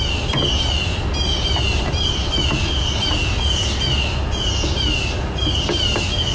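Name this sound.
bird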